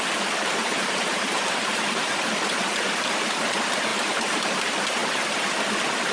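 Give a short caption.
Steady rush of a small waterfall tumbling over rocks in a stream, with light, sharp clicks and taps now and then close by.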